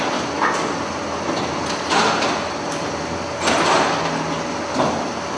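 Automated production-line machinery running with a steady mechanical noise, broken by several loud clunks at irregular intervals, the loudest about two and three and a half seconds in.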